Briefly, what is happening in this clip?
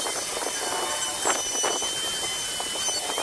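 Compact electric trim router running with a steady high whine, the pitch sagging briefly each time the bit loads up, over the scratchy rasp of the bit cutting recesses into a wooden block.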